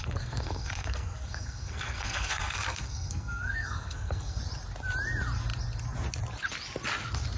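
Footsteps crunching and rustling through dry fallen leaves on a forest floor. Midway a bird gives two identical short whistled calls, each rising then falling, about a second and a half apart.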